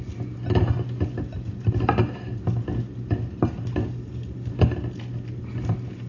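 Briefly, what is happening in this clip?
Cauliflower florets being stirred through batter in a bowl, with irregular clinks and knocks against the bowl. A steady low hum runs underneath.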